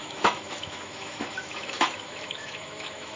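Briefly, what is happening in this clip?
Dog lapping milk from a steel pot: irregular wet lapping with a few sharper clicks.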